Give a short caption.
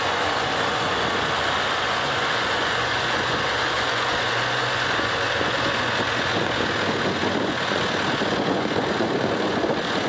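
Heuliez GX417 natural-gas city bus engine running just after a hard start.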